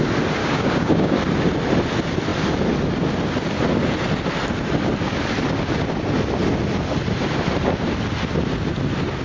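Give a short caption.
Wind blowing over the microphone.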